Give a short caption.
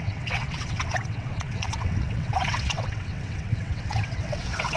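Bare feet wading and stirring in shallow muddy water, with scattered small splashes and sloshes, over a low steady rumble.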